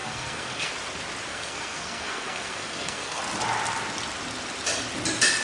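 Steady hiss of rain, with a few sharp clicks a little past the middle.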